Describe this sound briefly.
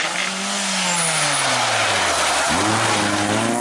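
Rally car engine at full stage pace: the revs drop.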